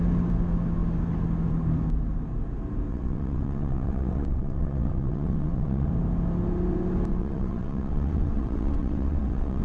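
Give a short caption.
Car engine running under load with tyre and road noise, heard from inside the cabin. The engine note holds steady.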